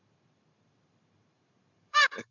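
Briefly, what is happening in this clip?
Two brief bursts of a person's laughter.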